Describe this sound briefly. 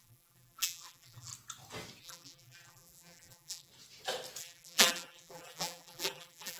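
A man chewing and biting into a hand-eaten meal of fried catfish, rice and raw cucumber. Irregular wet mouth clicks and crunches are heard all through.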